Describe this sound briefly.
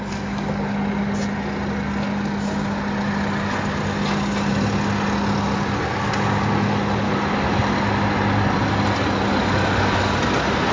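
Outdoor background noise: a steady low mechanical hum under a rushing noise that slowly grows louder.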